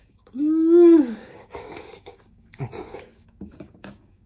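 A man's closed-mouth groan, rising then falling in pitch for about a second, followed by a few short breathy puffs. It is his reaction to extra-spicy, hot miso ramen burning his tongue.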